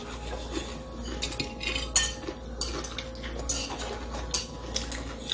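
Chopsticks clicking and scraping against a plate while picking up noodles: a scattering of short, sharp clicks at irregular intervals.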